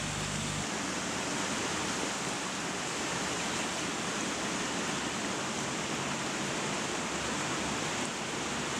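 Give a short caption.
Steady rushing of fast-flowing water, loud and unbroken.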